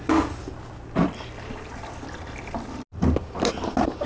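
A fermenter lid being opened and handled. A sharp knock comes just after the start and a smaller one about a second in, with a cluster of clicks and a knock near the end and a faint liquid sound.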